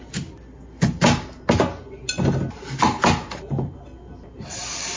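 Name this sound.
water tap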